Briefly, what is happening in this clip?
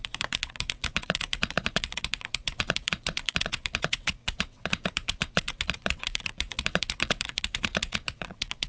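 Continuous fast typing on a Kzzi K75 Pro mechanical keyboard with Kzzi Momentary linear switches and PBT OEM-profile keycaps: a dense, unbroken run of keystroke clacks.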